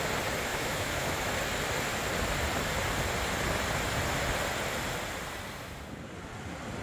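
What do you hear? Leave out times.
Gullfoss, a large two-tier glacial-river waterfall, rushing steadily with heavy, even white-water noise.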